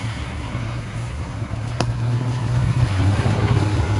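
Steady low rumble of a motor vehicle engine running, getting somewhat louder toward the end, with a single sharp click about two seconds in.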